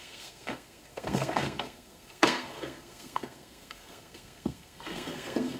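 Handling noises: a few knocks and rustles as a paint cup and a hair dryer are moved about on a paper-covered table. The loudest is a sharp knock about two seconds in.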